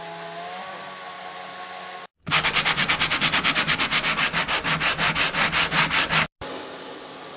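Angle grinder fitted with a polishing wheel running steadily as chromed deck fittings are polished, its pitch stepping up slightly about a second in. After a brief cut comes a loud rhythmic rasping scrape of about seven strokes a second for some four seconds, then a fainter steady hiss.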